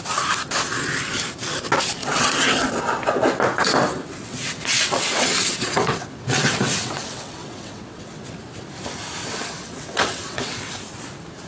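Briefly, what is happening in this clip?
Parchment sheets rustling and crinkling as they are folded into a quire, with a bone folder scraping and rubbing along the crease.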